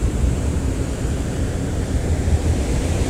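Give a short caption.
A ferry under way at sea: a steady low engine rumble mixed with the rush of wind and water washing past the hull.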